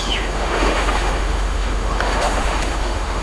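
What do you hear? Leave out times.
Shallow creek water sloshing and swirling around a wader's legs, with birds chirping in short, sweeping calls several times.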